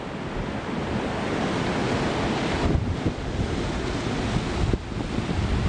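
Rough sea surf breaking and rushing against a stone sea wall, with gusty wind buffeting the microphone.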